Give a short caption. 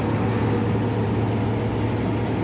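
Wheat thresher running at a steady speed: a loud, even mechanical drone with a strong low hum that holds unchanged throughout.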